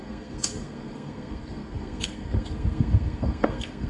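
Close-up mouth sounds of someone chewing lemon: a few scattered wet smacks and clicks over a low rumble.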